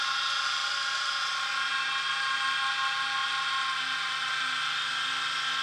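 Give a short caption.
12 V DC electric motor driving a heavy reduction gearbox, running steadily with a whine made of several tones.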